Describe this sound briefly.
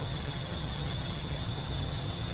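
An insect's continuous high-pitched trill, holding one steady pitch, over a low rumble.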